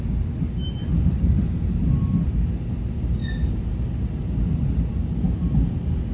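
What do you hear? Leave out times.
Metra Nippon Sharyo bi-level coach rolling along the track: a steady low rumble of wheels on rail.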